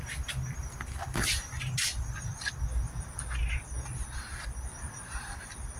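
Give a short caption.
A hand brush stroking through a cat's fur: soft scratching with scattered sharp clicks.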